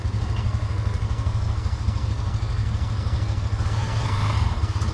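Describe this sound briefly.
Yamaha FZS V3 motorcycle's single-cylinder engine running steadily at idle while the bike creeps along at walking pace.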